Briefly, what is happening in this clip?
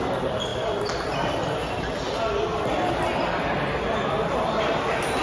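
Table tennis ball clicking off paddles and the table during play.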